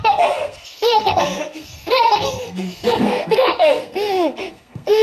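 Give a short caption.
A toddler laughing hard in a long run of short, high-pitched peals, one burst after another.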